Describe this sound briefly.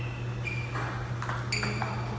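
Table tennis rally.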